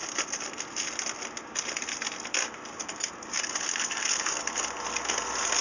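Clear plastic bag crinkling and crackling as it is handled and opened, with one sharper crackle about two and a half seconds in.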